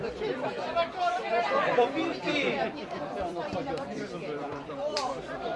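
Several people talking over one another in steady chatter, with two short sharp knocks near the end.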